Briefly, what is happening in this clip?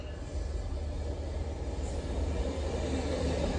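A Metro-North push-pull train of coaches with a P32AC-DM diesel locomotive at the rear rolls past at close range. It makes a steady, loud rumble of wheels and running gear over the rails.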